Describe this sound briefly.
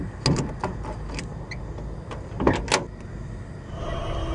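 Chrome car door handle being gripped and pulled: a few light clicks.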